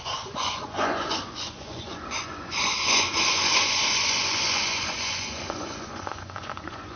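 Water poured from a metal camping mug into a pour-over coffee filter on a cup: a steady splashing hiss starting about two and a half seconds in and slowly tapering off, after a few light handling clicks and knocks.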